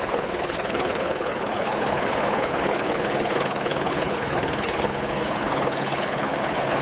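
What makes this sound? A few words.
helicopter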